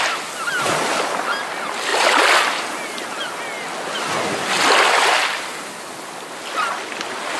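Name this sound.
ocean waves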